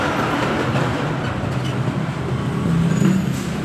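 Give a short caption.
Water pouring from a plastic jug into a radiator's filler neck as the radiator is filled.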